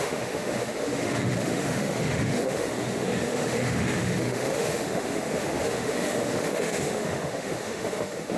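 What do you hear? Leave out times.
Wind buffeting the microphone over the rush of the sea along a Bayliner 4788 motoryacht's hull as it runs through lumpy swells. The noise swells and eases in irregular surges.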